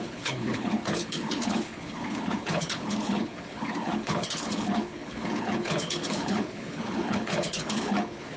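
Mini CNC spring-bending machine running through its forming cycles: its motors whirr steadily, with a sharp click about every second and a half as each cycle repeats.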